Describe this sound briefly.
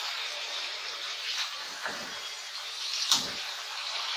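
Marinated fish slices sizzling in hot oil in a nonstick kadai, a steady hiss of deep-frying. Three light knocks.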